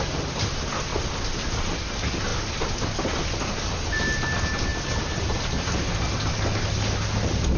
Lakewood Village Park, Grove OK
Grove, Oklahoma thunder and chimes.
OK, USA